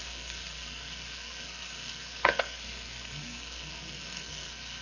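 Chopped onion, tomato and green chile sizzling steadily in olive oil in a frying pan, with two quick clicks about two and a half seconds in.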